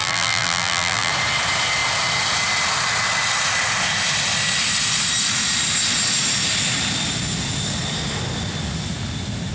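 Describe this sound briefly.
Lockheed C-5M Super Galaxy's four General Electric F138 (CF6-80C2) turbofans spooling up to takeoff thrust as the aircraft rolls down the runway.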